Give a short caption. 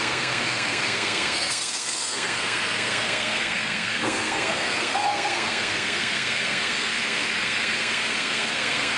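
Computer beam saw cutting a melamine-faced particleboard panel.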